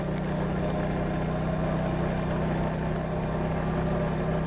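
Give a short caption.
ATV engine running steadily under way.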